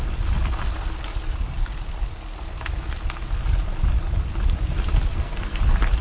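Mountain bike riding down a dirt trail, recorded on a GoPro: a steady low rumble of wind and tyres on the microphone, with scattered clicks and rattles from the bike over rough ground.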